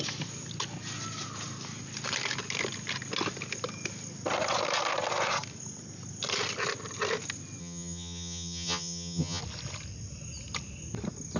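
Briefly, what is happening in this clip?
Hands packing masala-coated seafood into a whole marinated lamb carcass.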